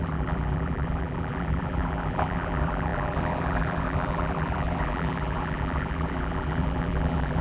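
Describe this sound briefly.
Steady engine and road noise of a car driving in city traffic, heard from inside the cabin.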